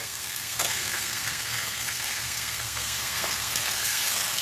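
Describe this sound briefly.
Raw chicken pieces sizzling in hot oil with garlic and onion in a stainless steel wok, a steady frying hiss. A metal spatula scrapes and knocks against the pan now and then as the chicken is stirred.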